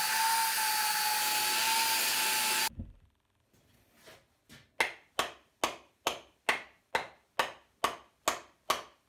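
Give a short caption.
Belt sander mounted upside down in a stand, running steadily with a whine that wavers slightly as a wooden hatchet handle is pressed against the belt.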